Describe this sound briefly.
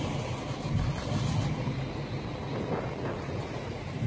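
V8 engines of classic Pontiac Trans Ams and other muscle cars running as they pull away one after another.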